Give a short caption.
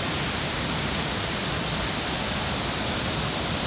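Waterfall and rapids of a swollen river.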